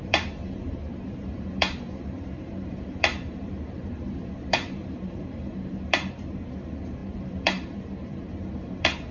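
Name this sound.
metronome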